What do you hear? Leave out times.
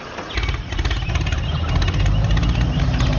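Birds chirping.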